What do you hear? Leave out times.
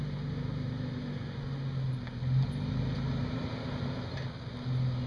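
Toyota FJ Cruiser's 4.0-litre V6 running at low crawling speed, a steady low engine note that grows louder as the truck comes close and passes. Tyres crunch and click over gravel and dirt, loudest late on.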